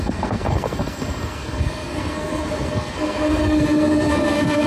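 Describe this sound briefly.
High-speed train running on the line.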